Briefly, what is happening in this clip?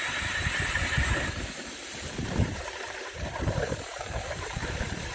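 Bosch 18-volt cordless drill spinning an ice auger, boring a hole through lake ice: a steady motor run with a faint high whine.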